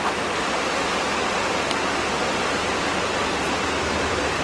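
Steady rushing of river rapids in the gorge far below, an even hiss-like noise with no distinct events.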